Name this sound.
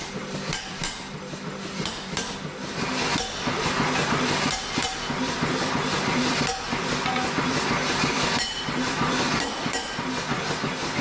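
power hammer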